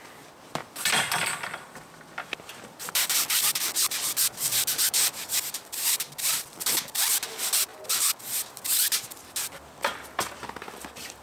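A broom sweeping wet, sticky snow off a trampoline mat in quick, repeated scraping strokes, most of them bunched in the middle stretch.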